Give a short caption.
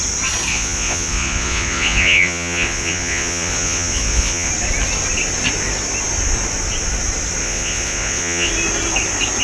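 Insects trilling in a steady high-pitched drone.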